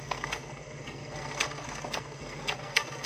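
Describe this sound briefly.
Petrol jeep engine idling after a cold start, heard at the exhaust tailpipe.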